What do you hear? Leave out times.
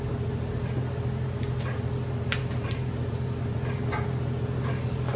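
Silicone spatula spreading a thick creamy mixture in a glass baking dish: scattered light clicks and taps at irregular intervals over a steady low hum.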